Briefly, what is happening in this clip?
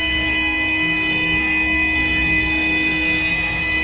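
Mazak Integrex mill-turn machine's spindle running fast as a small end mill cuts the anvil, a steady whine of several fixed tones over a low hum.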